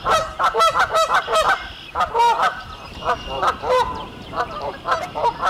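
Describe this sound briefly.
A flock of Canada geese honking, many calls overlapping.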